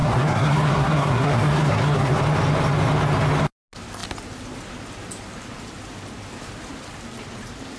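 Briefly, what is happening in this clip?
KiHa 47 diesel railcar's engine idling steadily at a standstill, a loud, even low drone.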